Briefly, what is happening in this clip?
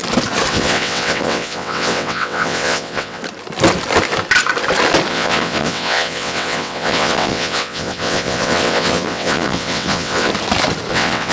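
Cardboard and clear plastic wrapping being torn and pulled off a metal axle assembly: continuous ripping, crackling and crinkling with many sharp cracks and a few short pauses.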